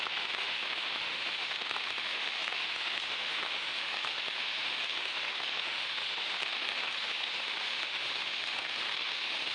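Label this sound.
rain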